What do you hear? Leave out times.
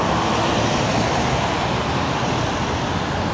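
Road traffic under a concrete overpass.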